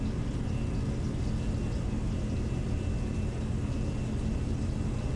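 Steady, unbroken rumble and hum of commercial kitchen equipment: the gas range and griddle with their ventilation running.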